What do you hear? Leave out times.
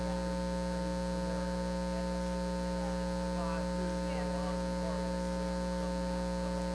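Steady electrical mains hum, with faint distant voices of people talking underneath.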